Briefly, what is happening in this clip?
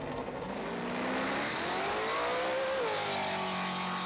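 Monster Energy Trophy Truck #77's engine revving.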